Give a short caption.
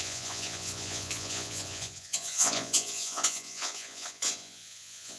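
Spice paste sizzling in mustard oil in a metal kadai while it is fried down, stirred with a steel spatula that scrapes and clicks against the pan.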